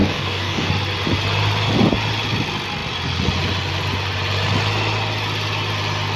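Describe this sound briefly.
Farm tractor's diesel engine running steadily as the tractor pulls a tillage implement across a ploughed field.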